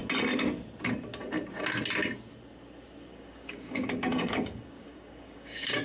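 Pipe wrench turning a threaded black steel pipe tight into a fitting: metal jaws gripping and rasping on the pipe with clicks, in several short bursts separated by pauses.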